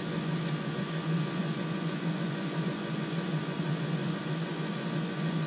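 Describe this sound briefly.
Electric Power Smokeless Grill running: a steady whir and hiss from its built-in fan, with a faint low hum.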